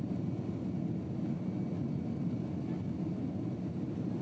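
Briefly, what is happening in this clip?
Boeing 767 jet engines and airframe noise heard inside the cabin from a window seat behind the wing: a steady low rumble that neither rises nor falls.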